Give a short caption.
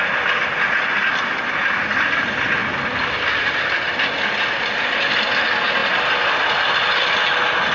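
Case Puma 210 tractor running under load, pulling a Kuhn seed drill through dry soil, with a steady engine drone, the rushing and rattling of the drill working the ground.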